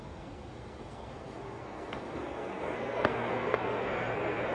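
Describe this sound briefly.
Train noise in an underground railway station.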